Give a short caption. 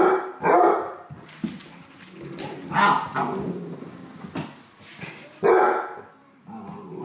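Dogs barking in play as a Basset Hound and an Italian Spinone puppy play-fight: about seven loud, short barks at uneven gaps, with a few fainter ones between.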